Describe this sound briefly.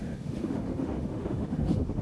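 Wind buffeting the microphone as a low, gusty rumble, with leaves rustling.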